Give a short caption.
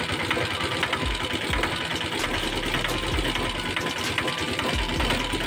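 Piaggio Ape LDX's single-cylinder diesel engine idling steadily, freshly rebuilt with new piston rings, while its idle speed is being set.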